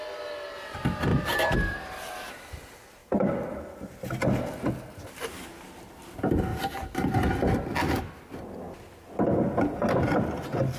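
Knocks and clatter of Versetta stone panels, a manufactured concrete stone veneer, being handled and set in place against the chimney. There are about half a dozen sharp knocks, each followed by a short rattle.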